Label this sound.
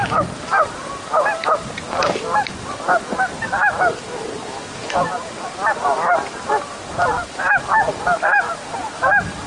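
geese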